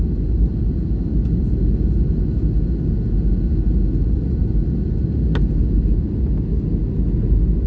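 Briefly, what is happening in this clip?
Jet airliner cabin noise on final approach: a steady low rumble of engines and rushing air, with a faint high whine.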